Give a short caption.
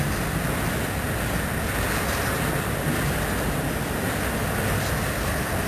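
CN freight train rolling past, a steady rumble and clatter from its tank cars and flatcars.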